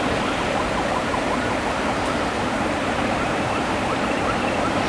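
Steady rumbling noise of a train and road traffic crossing a steel truss road-rail bridge, with no single sound standing out.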